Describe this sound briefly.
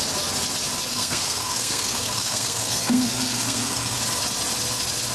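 Steady hiss of steam from a row of aluminium pressure cookers on gas burners.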